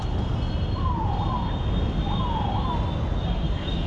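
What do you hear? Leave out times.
Motorcycle riding through traffic: steady wind and road rumble with the bike's engine.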